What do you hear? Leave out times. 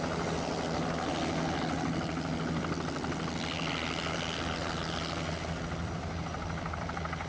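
Crop-spraying helicopters hovering and setting down in formation: a steady engine hum under rotor noise that swells and fades as they move.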